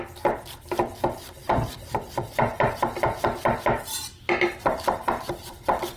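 Chef's knife slicing a celery stalk on a bias against a cutting board with a rocking motion: a steady run of crisp cuts, about three a second.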